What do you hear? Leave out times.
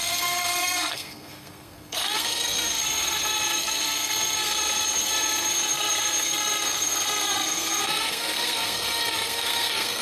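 Cordless drill boring a pin hole through a metal shaft held in a vise: a short first burst.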